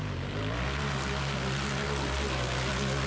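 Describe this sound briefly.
Rock bouncer buggy's engine revving hard and unevenly, its pitch jumping up and down as it climbs a steep dirt hill.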